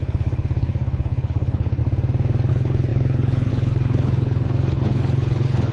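A small engine running at a steady speed, with a rapid, even pulsing beat.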